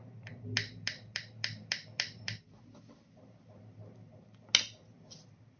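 A quick, regular run of about seven sharp taps, roughly three to four a second, then one louder tap about four and a half seconds in, over a low steady hum.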